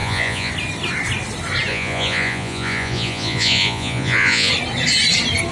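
Crows cawing, three harsh calls in the second half, over faint steady twittering of small birds.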